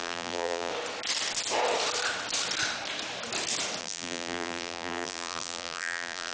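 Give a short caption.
Czechoslovakian wolfdog puppies playing on a hard tiled floor: their claws click and tap irregularly on the tiles as they scramble and tussle.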